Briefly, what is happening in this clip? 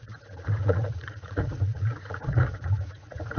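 Racing outboard engine idling at low revs: an uneven, lumpy rumble that keeps rising and falling in loudness.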